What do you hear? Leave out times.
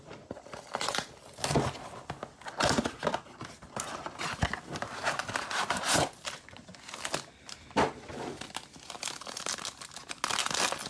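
Cardboard blaster box torn open and foil-wrapped trading-card packs crinkling as they are pulled out and handled.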